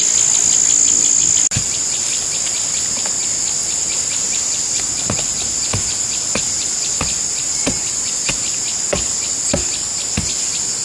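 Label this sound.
insects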